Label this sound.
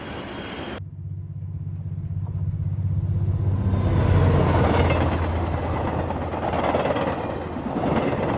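train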